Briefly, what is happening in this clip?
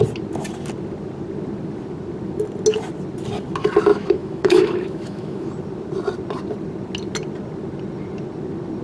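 Plastic bottles handled and set down on a workbench with scattered light clicks, knocks and scrapes as airbrush thinner is poured into a mixing bottle of surfacer. A steady low hum runs underneath.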